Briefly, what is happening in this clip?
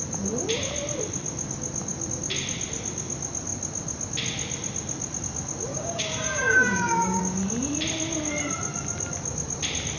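A domestic cat meowing several times, its calls rising and falling in pitch.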